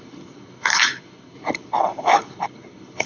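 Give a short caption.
Small steel parts of a double-barrel shotgun being handled and fitted together by hand.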